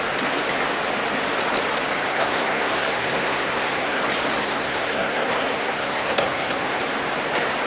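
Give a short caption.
Steady rain: an even hiss of falling rain with scattered close drops ticking now and then.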